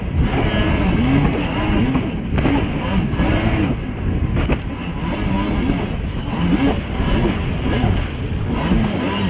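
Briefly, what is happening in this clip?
Yamaha WaveBlaster personal watercraft's two-stroke engine running hard at race speed, its pitch rising and falling again and again as the throttle works over the chop. The rush of wind and spray runs under it.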